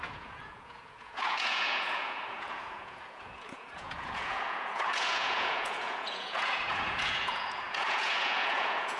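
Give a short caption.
Racquetball rally: the ball struck by racquets and smacking off the walls and floor, each hit echoing in the enclosed court.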